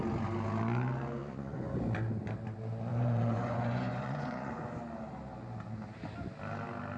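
Mitsubishi Fuso light truck running through its remote-controlled valve 'singing' exhaust as it pulls away, the engine note climbing and dropping back twice with the gear changes.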